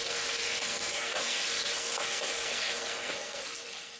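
Beef tripe (botti) sizzling as it fries in a pan and is stirred with a wooden spatula, with a few light knocks and scrapes of the spatula against the pan. The sizzle eases off near the end.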